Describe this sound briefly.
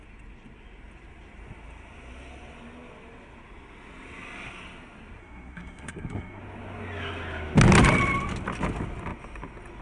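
Dashcam recording of a car's running and road noise.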